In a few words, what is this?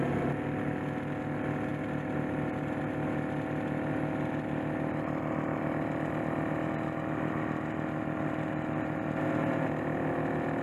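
motorcycle engine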